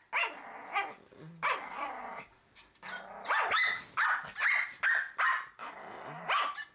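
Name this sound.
dog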